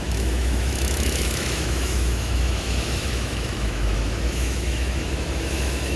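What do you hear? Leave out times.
Chainsaw running steadily, cutting through the tree's limbs.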